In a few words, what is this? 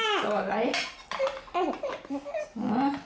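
baby cry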